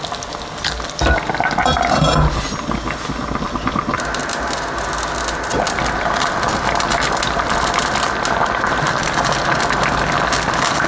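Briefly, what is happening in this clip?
Kimchi stew boiling hard in an enameled cast-iron pot: steady bubbling and crackling, with sizzling where the broth boils over the rim.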